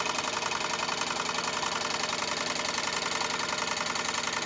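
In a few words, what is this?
steam engine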